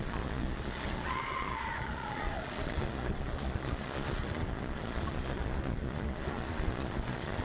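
Lightning Racer wooden roller coaster train rumbling fast along its wooden track, with heavy wind buffeting the microphone. Riders yell about one and a half seconds in.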